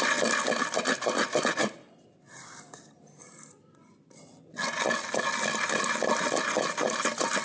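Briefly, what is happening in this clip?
Wooden pestle pounding and grinding a wet onion-garlic and spice paste in a clay mortar (kunda). A few separate knocks come first.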